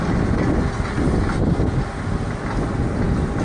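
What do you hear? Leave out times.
John Deere 5405 tractor's three-cylinder diesel engine running steadily under load while pulling a disc harrow through stubble, growing louder as it comes closer.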